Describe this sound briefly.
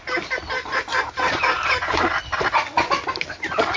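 Chickens clucking in short repeated calls, over a run of quick sharp taps from beaks pecking at split coconut halves.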